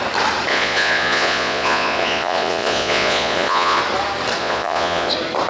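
Pickleball paddles hitting a plastic ball: several sharp pops at uneven intervals, the loudest just past halfway, over a background of voices in a large indoor hall.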